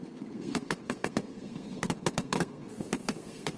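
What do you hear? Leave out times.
Fireworks grand finale recorded by a phone.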